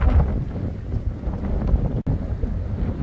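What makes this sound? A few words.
wind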